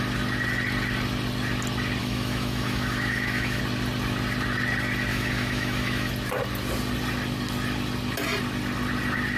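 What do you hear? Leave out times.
Scattered light clicks and taps of hands and tools setting Bucephalandra plants into dry aquarium soil.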